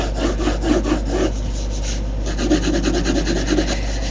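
Colour pencil shading on paper in quick, even back-and-forth strokes, about six a second, with a short pause near the middle.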